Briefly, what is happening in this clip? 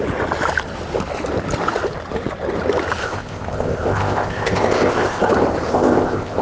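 Shallow flood water sloshing and splashing in uneven surges as a person wades through it in waders, with dogs splashing through the water alongside.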